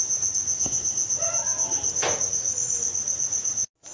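Cricket chirping steadily, a high, even pulsing of about eight chirps a second, with a brief dropout near the end.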